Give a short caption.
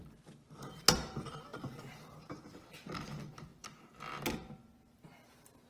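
Greasy metal parts of a 1926 Ford Model T differential knocking and clanking as the differential carrier is pulled off the axle shaft. A few separate knocks.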